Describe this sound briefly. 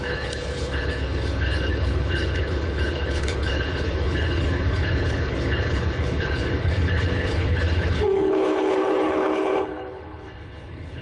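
An Amtrak train approaching and passing, its horn sounding two long blasts, a short one and a final long one, the long-long-short-long grade-crossing signal. Under the horn the locomotive's diesel engine rumbles steadily.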